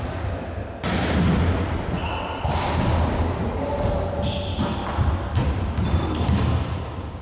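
Volleyball bouncing and thudding on a wooden gym floor, echoing in a large hall, with a couple of brief high squeaks.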